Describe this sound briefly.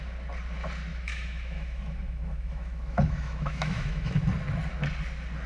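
Ice hockey play heard from the goalie's helmet camera: skate blades scraping and carving on the ice, with a few sharp clacks of sticks and puck, over a steady low hum.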